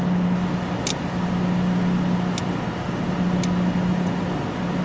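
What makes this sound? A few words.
watch tools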